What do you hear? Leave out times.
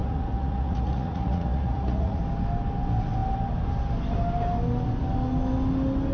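Electric commuter train heard from inside the car: a steady low running rumble with a couple of sharp knocks.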